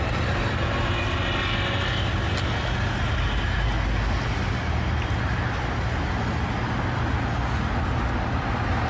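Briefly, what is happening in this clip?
Steady road traffic noise: cars driving through a wide city intersection, a low engine and tyre rumble that swells and eases slightly as vehicles pass.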